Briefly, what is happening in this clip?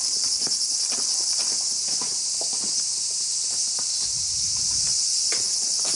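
Cloth and bag rustling as a backpack and gear are packed by hand.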